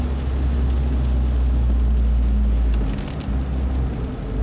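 A car driving, heard from inside the cabin: a steady low engine drone with tyre and road noise on the wet road. About three seconds in, the drone dips briefly and a few light clicks are heard.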